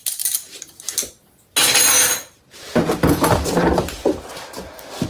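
Metal drinking straws clinking together as they are handled and set down, with one louder rattle of about a second near one and a half seconds in, followed by rummaging among small items in a kitchen drawer.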